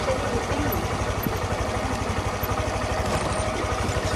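Honda Grom MSX 125's single-cylinder four-stroke engine running low and steady, its firing pulses even throughout. A single sharp knock sounds near the end.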